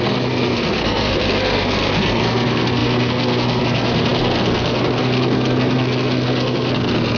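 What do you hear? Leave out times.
International bulldozer's engine working under load as it pushes into and crushes cars.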